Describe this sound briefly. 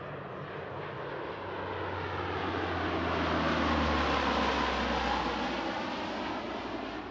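C-130E Hercules's four Allison T56 turboprop engines as the aircraft flies past.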